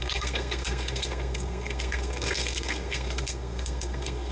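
Scattered light clicks and rattles of small beads being handled and sorted, coming irregularly, several a second.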